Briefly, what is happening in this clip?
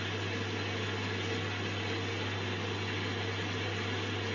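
Indesit IWUC 40851 front-loading washing machine running with a loud, steady hum and rushing noise.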